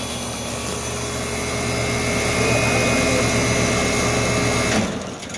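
1994 Bryant 661BJ two-ton heat pump outdoor unit running in heat mode, its Tecumseh reciprocating compressor and fan making a steady hum. About four and a half seconds in it shuts off with a clunk, and the sound dies away over the next second.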